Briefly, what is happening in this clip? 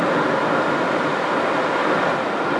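Steady road and wind noise of a car moving at speed on an expressway, heard from inside the cabin.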